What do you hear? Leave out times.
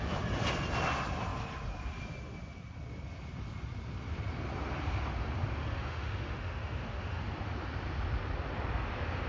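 Airbus A320's jet engines during the landing rollout.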